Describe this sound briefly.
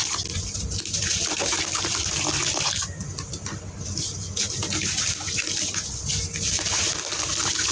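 Hands sloshing, squelching and splashing in a tub of wet, gritty sand slurry, picked up close by a microphone on the tub.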